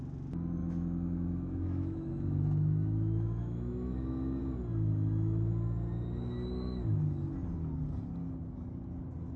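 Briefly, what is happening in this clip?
An Alexander Dennis Enviro200 single-deck bus's turbocharger screaming as the bus accelerates, heard from inside the cabin.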